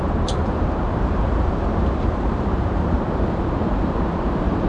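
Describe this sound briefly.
A steady low noise with no clear tone.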